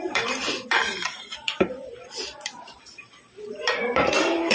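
Metal spoon scraping and clinking against a ceramic plate several times, busiest about half a second to a second in and again near the end.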